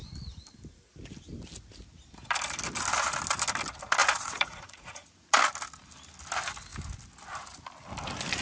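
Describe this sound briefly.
Many marbles and balls rolling down a wooden chute in a steady clatter.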